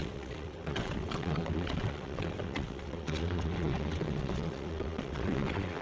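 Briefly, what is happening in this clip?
Tree branches being chopped and cracked: many irregular sharp knocks and snaps of wood over a steady rustle.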